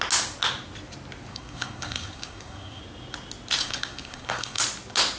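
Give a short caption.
Plastic-foil wrapper of a Kinder Joy egg crinkling and tearing as it is peeled off by hand. It comes as several short bursts of crackling with quiet pauses between them.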